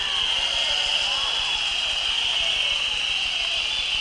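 A rally crowd blowing many whistles together, one steady high-pitched sound, with faint crowd voices underneath.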